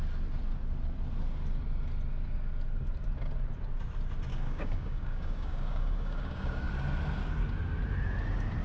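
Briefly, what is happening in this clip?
Isuzu Giga truck's 14,250 cc diesel engine running under way, heard from inside the cab.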